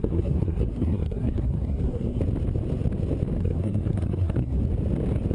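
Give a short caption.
Steady wind rush and road noise from a touring motorcycle cruising at road speed, with wind buffeting the microphone.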